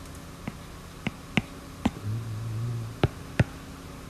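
About six faint, sharp clicks at irregular spacing, with a brief low hum a little past halfway through.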